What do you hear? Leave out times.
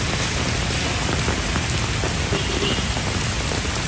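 Steady rain falling on paved paths, puddles and foliage, with many sharp drop hits close by and a low rumble underneath.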